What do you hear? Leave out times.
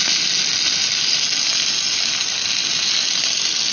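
Slices of beef tongue sizzling on a griddle plate over a wood fire: a steady frying hiss with occasional sharp pops.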